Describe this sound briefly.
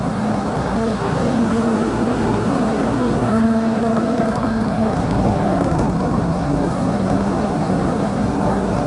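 Petrol walk-behind rotary lawn mower's small single-cylinder engine running steadily on a test run of the self-propelled drive, just repaired.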